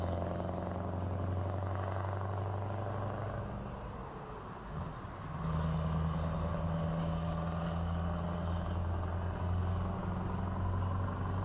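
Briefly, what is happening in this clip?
Scania 164L 480's V8 diesel engine pulling away and accelerating, shifting up through its gears: the engine note climbs, drops back at each shift and climbs again.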